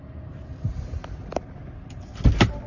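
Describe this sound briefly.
Doors of a Tesla Model 3 being opened and shut, with handling noise in between.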